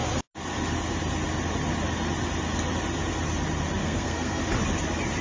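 Heavy diesel engine of a railway crane vehicle running steadily with a low hum while it holds up a wrecked car. The sound cuts out for an instant about half a second in.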